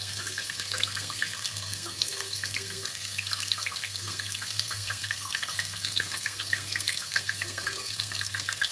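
Hot oil sizzling faintly with many small crackles around two semolina-filled dough pastries shallow-frying in a pan, over a low steady hum.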